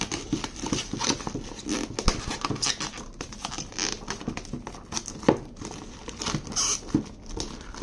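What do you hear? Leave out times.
Plastic shrink-wrap on a cardboard toy box being slit with a box cutter and peeled off. A few scattered clicks come first.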